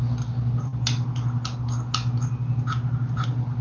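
A run of light, sharp clicks at an uneven pace, about two or three a second, over a steady low hum.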